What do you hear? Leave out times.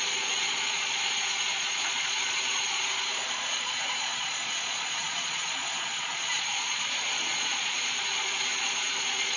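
Band sawmill running and sawing meranti timber: a steady, dense mechanical noise with a faint hum that comes and goes several times.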